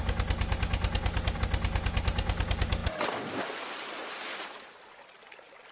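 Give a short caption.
An engine running with a rapid, even chugging beat.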